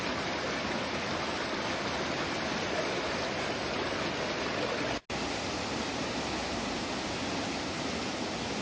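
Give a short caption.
River rapids, water rushing and splashing over rocks in a steady, unbroken noise.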